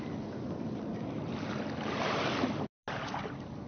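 Small waves washing at the edge of a sandy shore, with wind on the microphone; the water noise swells about two seconds in, then the sound breaks off for a moment about three seconds in before the lapping resumes more quietly.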